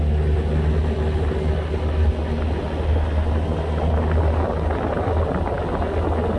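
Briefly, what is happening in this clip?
Small fishing boat's motor running under way.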